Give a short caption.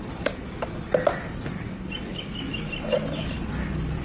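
Round metal watch tin being handled and its lid taken off: a handful of sharp clicks and knocks of fingers and the lid against the tin.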